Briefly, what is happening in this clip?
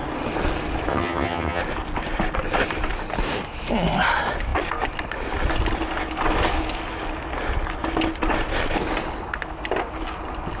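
Mountain bike ridden on a dirt trail: a steady rattle of chain, frame and tyres over the ground, with many scattered clicks and knocks.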